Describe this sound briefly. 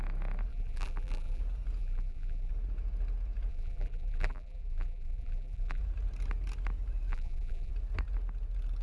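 Motorcycle riding at speed, heard from a camera mounted on the bike: a heavy, steady low rumble of engine and wind on the microphone, with scattered sharp clicks.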